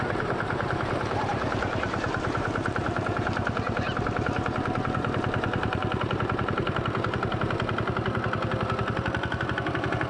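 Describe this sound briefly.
A small engine running steadily close by, with a fast, even putt-putt.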